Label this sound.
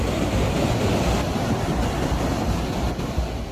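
floodwater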